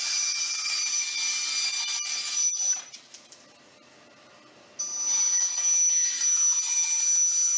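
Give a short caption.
Bandsaw cutting quarter-inch plywood.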